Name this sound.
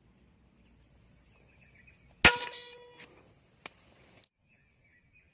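air rifle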